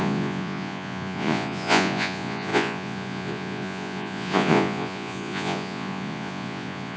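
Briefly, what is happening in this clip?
Diesel engine of a small automated side-loader garbage truck running while it collects a cart, with repeated sharp bangs of cart and refuse. Several times the engine revs up and holds as the hydraulics work.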